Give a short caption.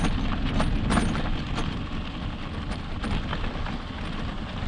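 Riding an electric mountain bike along a dirt trail: a steady low rumble of wind on the microphone and tyres on dirt, with frequent rattles and knocks as the bike goes over bumps.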